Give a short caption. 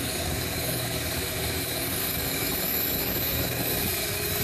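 Model jet turbine running with a steady high whine over a low rumble.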